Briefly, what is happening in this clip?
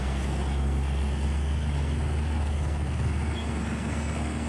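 Diesel engine of a three-axle Hino 500 box truck running steadily at low revs as the truck crawls past, with a deep, even drone.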